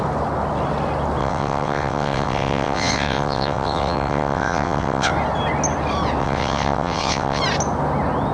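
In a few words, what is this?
bird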